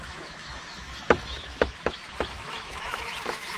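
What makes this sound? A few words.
animal calls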